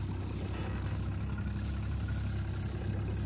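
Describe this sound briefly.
Boat's outboard motor running steadily at low speed, a low even drone, with a high hiss that comes and goes.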